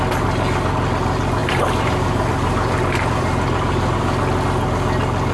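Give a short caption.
Engine of an old wooden fishing boat running steadily under way.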